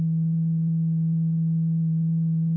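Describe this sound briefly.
Steady low sine-like tone with faint higher overtones, the continuous wave vibrating a large rubber diaphragm strewn with lycopodium powder for a cymatics experiment.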